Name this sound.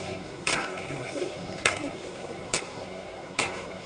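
wok stirring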